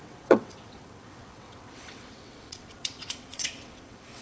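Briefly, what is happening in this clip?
Hand ratchet clicking in short runs and metal tool clinks on the Haldex coupling's pump housing as its bolts are turned in. A few sharp knocks stand out.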